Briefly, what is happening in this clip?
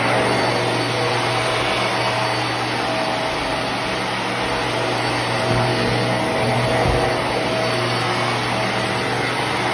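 Hart Pet Grade upright vacuum cleaner running steadily while it is pushed over carpet: an even motor hum with a faint steady whine.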